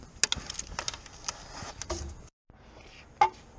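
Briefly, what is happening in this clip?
Irregular metallic clicks and knocks of parts and tools being handled while working on a car's starter motor.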